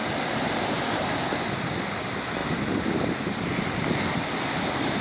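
Small surf waves breaking and washing up a sandy beach: a steady rushing wash of water.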